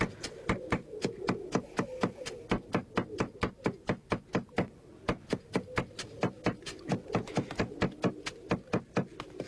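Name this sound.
knife chopping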